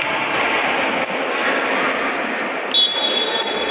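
Spectators shouting and cheering throughout. About three seconds in, a referee's whistle gives one steady, shrill blast that runs on to the end.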